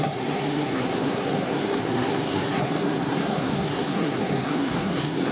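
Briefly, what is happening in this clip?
Dnepr 650 sidecar motorcycle's flat-twin engine running steadily under way, heard from the sidecar, mixed with wind and road noise.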